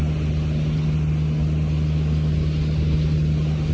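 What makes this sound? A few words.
machine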